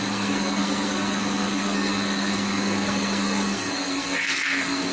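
Kitchen knife slicing through raw potato on a plastic cutting board: two short scraping cuts near the end, over a steady low hum.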